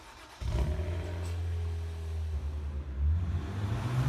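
A BMW car's engine starting: about half a second of cranking, then it catches and runs loudly with a steady low note inside a concrete parking garage. Near the end the pitch rises as the engine revs.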